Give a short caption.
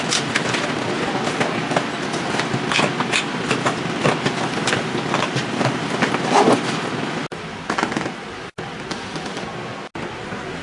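Handling noise from a nylon and clear plastic toiletry bag: rustling and crinkling.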